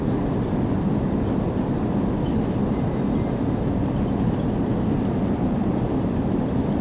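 Loud, steady rumble inside an airliner's cabin during the landing rollout just after touchdown: the wheels running on the runway together with the engines as the aircraft slows.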